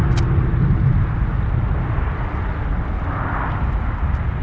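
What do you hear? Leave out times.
Boeing 787-8 Dreamliner with GEnx-1B turbofans rolling along the runway after landing: a steady, heavy rumble with a hiss above it.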